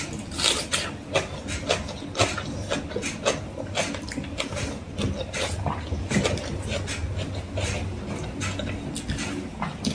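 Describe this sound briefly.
Close-miked eating of chicken curry and rice by hand: wet chewing, lip smacks and fingers squishing rice on the plate. The sound comes as irregular sharp clicks and smacks.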